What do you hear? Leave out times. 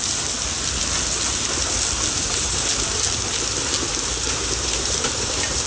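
Hail and rain falling on stone paving: a dense, steady hiss with scattered sharp ticks as single hailstones strike.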